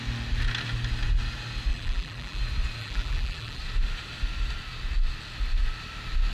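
Compact tractor with a front-mounted snowblower running at a steady engine note. Uneven gusts of wind noise buffet the microphone, and there is a short hiss about half a second in.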